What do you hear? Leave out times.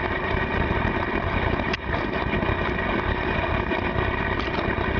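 Kubota tractor's diesel engine running steadily under load, driving a rotary cutter (bush hog) that is mowing tall grass; one continuous, even drone of engine and spinning cutter.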